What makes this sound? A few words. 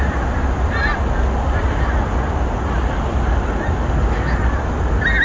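goose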